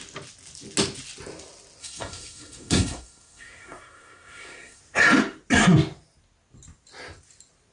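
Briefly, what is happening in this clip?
Sharp plastic clicks and faint scraping as the lower plastic cover of a Samsung Galaxy A-series phone is pried off.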